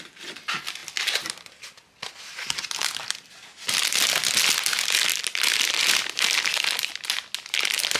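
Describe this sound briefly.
Plastic food packaging crinkling and rustling as groceries are handled: clear plastic trays of shiitake mushrooms and tomatoes, and a plastic bag of seasoned fried tofu pouches.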